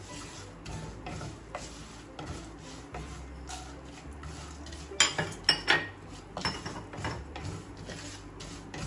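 A spoon clinking and scraping against a cooking pan while roasted gram and chopped nuts are stirred in ghee, with a burst of sharper clinks about four and a half to five and a half seconds in.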